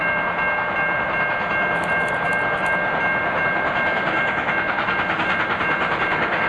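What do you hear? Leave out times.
NSWGR 59 class 2-8-2 steam locomotive 5917 approaching and passing with its train.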